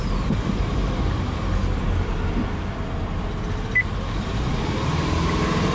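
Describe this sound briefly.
Subaru Legacy 2.0i's EJ20 flat-four engine, heard from inside the cabin.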